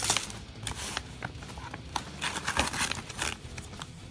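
Plastic ration pouch rustling and a foil-wrapped packet crinkling as hands rummage inside the pouch and pull the packet out, in irregular short crackles.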